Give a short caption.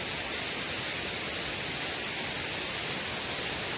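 Waterfall rushing steadily, white water cascading close by over rocks.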